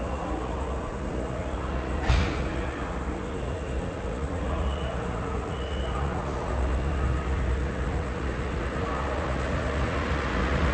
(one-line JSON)
{"title": "Maribor, Mestni park - evening walk in park", "date": "2012-08-28 21:50:00", "description": "walk through dark Mestni park, from this spot to the backyard of Mladinska 2.\n(PCM D-50, DPA4060)", "latitude": "46.56", "longitude": "15.65", "altitude": "284", "timezone": "Europe/Ljubljana"}